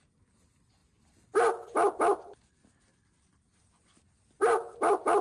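A dog barking in two bursts of three quick barks each, the first about one and a half seconds in and the second near the end.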